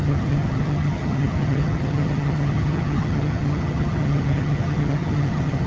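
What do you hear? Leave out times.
Steady low engine drone of a RoGator self-propelled sprayer, heard inside its cab.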